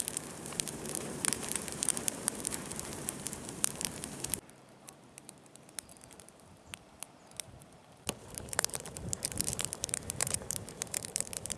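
Fallen spruce branches burning in an open fire, crackling with many sharp pops. The crackling drops away suddenly about a third of the way in, stays sparse for a few seconds, then picks up again.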